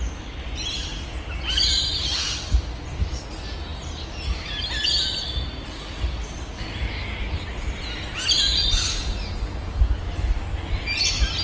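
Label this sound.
animal call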